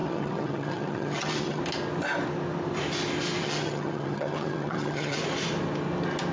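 Scattered light metallic clicks, knocks and scrapes as a new oil pump and its drive chain are handled and fitted by hand into the engine block of an Audi 2.0 TFSI, over a steady hum in the background.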